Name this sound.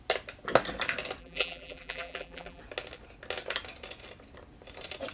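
handling parts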